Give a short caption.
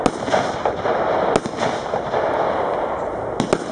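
Royal Fireworks 'Sole Luck' firework cake firing shot after shot.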